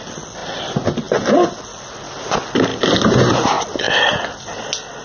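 Cardboard box being cut open with a knife: scraping and rustling of cardboard and packing tape, with a few sharp clicks.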